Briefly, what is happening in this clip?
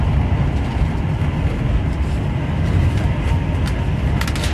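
Steady low rumble and wheel-on-rail noise of an InterCity 125 (HST) running at speed, heard from inside a Mark 3 passenger coach, with a few faint clicks.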